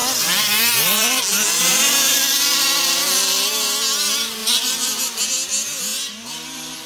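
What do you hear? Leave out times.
Two-stroke engines of several 1/5-scale petrol RC cars revving and easing off, with pitch swooping up and down as they race.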